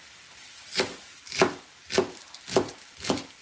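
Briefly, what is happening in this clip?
Chef's knife chopping scallions on a cutting mat.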